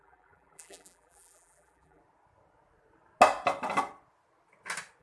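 Kitchenware clattering against a cooking pan: a quick cluster of sharp metallic knocks and clinks about two-thirds of the way through, then one more knock near the end.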